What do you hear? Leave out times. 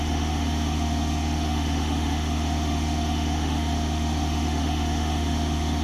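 Single-engine light aircraft's piston engine and propeller running steadily in flight, a constant loud drone heard from inside the cockpit.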